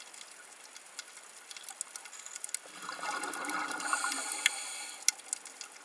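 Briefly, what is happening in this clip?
Underwater sound of a scuba diver's regulator exhaust.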